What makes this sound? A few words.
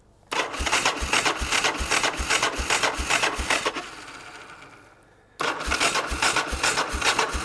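motorcycle starter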